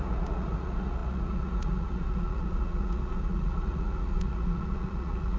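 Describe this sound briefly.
A steady low rumble with a faint constant hum, continuous and even in level, with a few faint clicks scattered through it.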